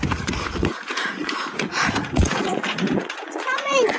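Footsteps crunching on wood-chip mulch and on a perforated plastic playground platform, an irregular run of light crunches and knocks.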